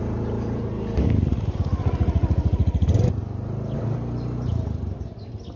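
Small motor scooter engines running as the scooters pull away. One engine gets louder about a second in, with a fast even pulsing for about two seconds, then eases off and fades.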